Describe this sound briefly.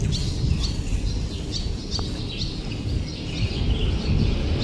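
Many small birds chirping in a busy chorus, with low thuds of footsteps and a hand-held phone being jostled underneath.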